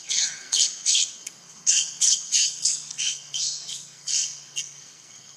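Infant macaque screaming in a rapid run of short, high-pitched shrieks, two or three a second, one of them sliding down in pitch, stopping about five seconds in; a distress call while an adult female handles it.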